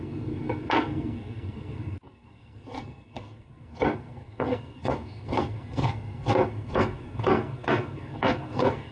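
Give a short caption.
Kitchen knife slicing garlic on a cutting board.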